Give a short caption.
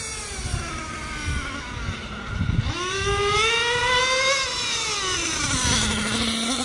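Losi nitro RC buggy's small glow-fuel two-stroke engine idling with a steady buzz, blipped on the throttle several times.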